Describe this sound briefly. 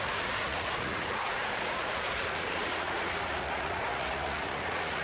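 Airbus A320 jet engines running at high power as the airliner rolls along a wet runway, a loud, steady noise.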